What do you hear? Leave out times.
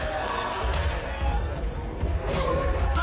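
Volleyball being struck and bouncing on a wooden gym floor, short sharp thuds repeating throughout, with players' shouts echoing in a large hall.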